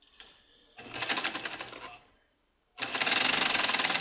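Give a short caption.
Electric sewing machine stitching a straight seam through fabric.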